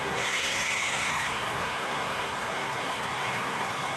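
A squatting lifter's hard, noisy breath through the mouth, about a second long, starting about half a second in, taken at the top between reps of a heavy barbell back squat.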